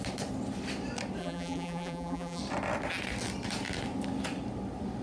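Paper pages of a hardcover picture book being handled: soft rustling and light ticks as a hand rubs a page and lifts it to turn it.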